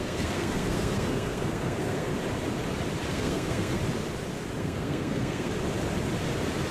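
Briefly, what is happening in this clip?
Sea waves breaking and washing on a beach: a continuous rush of surf that swells and ebbs.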